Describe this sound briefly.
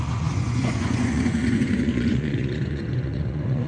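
Engines of modified cars crawling along in a street cruise: a steady, loud low exhaust rumble, with a few short revs rising in pitch.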